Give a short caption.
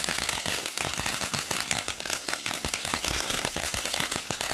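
Consumer firework fountain going off.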